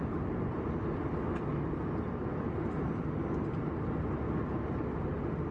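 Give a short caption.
Steady rumble of a jet airliner's cabin noise in flight, engines and airflow.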